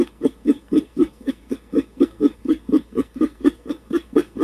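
Rapid, regular clicking of a vape box mod's fire button, about five clicks a second, as it is pulsed to dry-fire and heat a freshly built pair of coils at 30 W.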